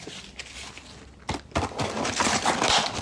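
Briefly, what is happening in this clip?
Soft chewing and small mouth clicks.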